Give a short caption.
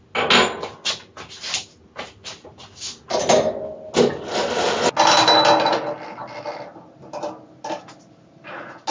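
Workpiece being set into a metal lathe's three-jaw chuck and clamped: a run of short metal clicks and knocks.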